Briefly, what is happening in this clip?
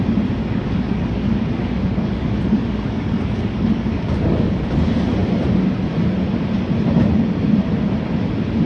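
485-series electric train running along the line, a steady rumble of wheels on rail and running gear heard from the front cab.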